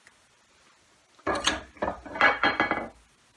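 Hand tools being handled and set down: a quick cluster of metal clinks and wooden knocks, some ringing briefly, starting about one and a half seconds in and lasting under two seconds.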